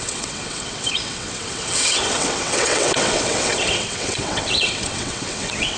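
Dry twigs and grass rustling as they are piled by hand onto a small, newly lit feather-stick fire, with two handling rustles about halfway and a single sharp crackle among them. Faint ticks come from the burning kindling.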